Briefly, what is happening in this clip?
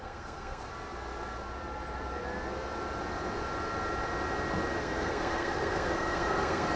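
A steady mechanical drone with a faint high whine, growing steadily louder.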